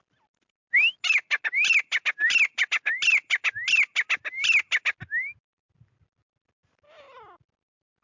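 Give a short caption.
Grey francolin (teetar) giving its loud territorial call.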